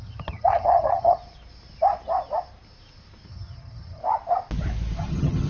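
A dog barking in quick runs of three or four barks. About three-quarters of the way in, a steady low rushing noise comes up suddenly and the barks carry on more faintly.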